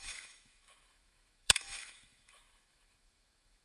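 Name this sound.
pistol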